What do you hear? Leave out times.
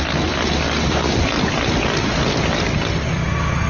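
Tulip bulb washing and grading line running: bulbs clattering over the shaking grading sieves with water spraying and running.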